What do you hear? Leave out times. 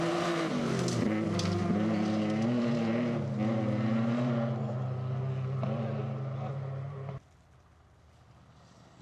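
Rally car engines at full throttle on gravel, revving hard and shifting gears, with pitch dipping under braking and climbing again as the cars pass.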